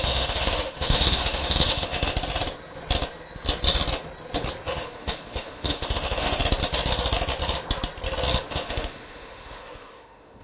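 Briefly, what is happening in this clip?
Electric hand mixer running with its beaters in a bowl of cake batter, with an irregular clatter of beaters against the bowl.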